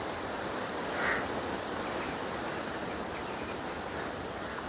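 Steady outdoor background hiss with no clear single source, and one faint brief sound about a second in.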